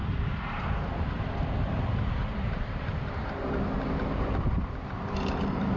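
Wind buffeting the microphone with a steady low rumble, a faint hum under it. One short knock about four and a half seconds in.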